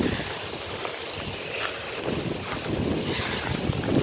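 Wind rumbling on the microphone, loudest at the start and easing after about a second.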